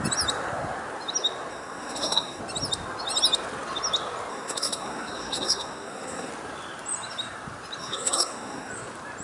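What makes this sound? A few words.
songbird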